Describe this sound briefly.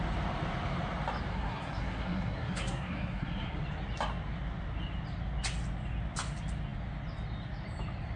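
Peacock pecking birdseed off concrete: sharp, irregular taps of its beak, a dozen or so spread unevenly, over a steady low rumble.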